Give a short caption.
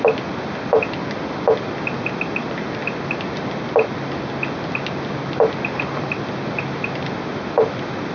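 Apple TV on-screen keyboard interface sounds while a password is entered with the remote: runs of quick faint ticks as the highlight steps across the letters, and about a dozen sharper clicks, one per character selected, spaced irregularly.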